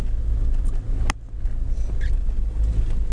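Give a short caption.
Four-wheel-drive vehicle's engine pulling steadily in third gear, low range, heard from inside the cab on a rough track: a deep, even rumble.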